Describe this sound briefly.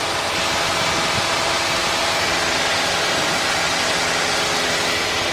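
Piper PA-28-151 Cherokee's four-cylinder Lycoming engine and propeller droning steadily in flight, at a constant pitch and level.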